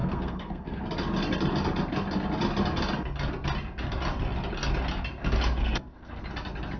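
Restored hand-cranked potato peeler being turned by its handwheel, its bevel gears meshing with a steady mechanical clatter that eases off near the end.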